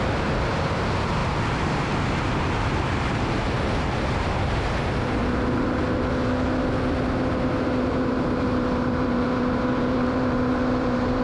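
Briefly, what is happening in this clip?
Onboard sound of a 1200cc Formula Vee's air-cooled Volkswagen flat-four engine running hard at racing speed, with wind and road noise.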